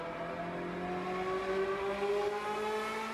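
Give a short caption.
Ferrari 430 Scuderia's flat-plane V8 with headers and a loud aftermarket exhaust, on the move at part throttle. The engine note climbs slowly, eases back down and climbs again.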